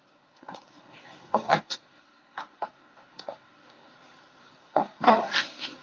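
Scattered light clicks and knocks of a thin rod being fitted into holes on a hard-shell rooftop tent's frame, with a louder burst of handling noise about four and a half seconds in.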